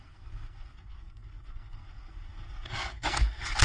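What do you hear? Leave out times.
Wind buffeting the camera microphone as a rope jumper drops from a power-line pylon: a low rumble that slowly builds.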